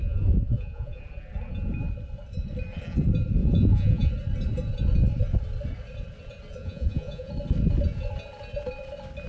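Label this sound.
livestock bell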